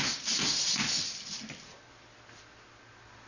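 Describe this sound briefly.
Hexapod robot's hobby servos whirring while its legs and feet rattle and tap rapidly on a hardwood floor as it walks.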